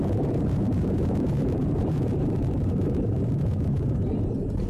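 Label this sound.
jet airliner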